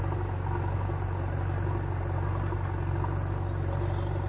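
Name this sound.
diesel engine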